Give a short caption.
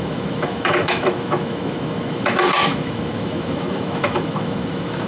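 Metal clicks and clinks of a small hand tool against the metal parts at the back of an industrial sewing machine's head as a part is set in position.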